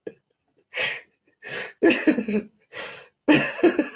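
A man laughing hard in loud, breathy bursts, with quick pulsed runs of laughter about two seconds in and again near the end.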